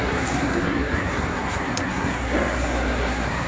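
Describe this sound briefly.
Steady noise of busy main-road traffic, a continuous low rumble of passing vehicles.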